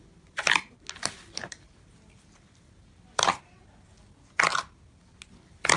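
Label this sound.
slime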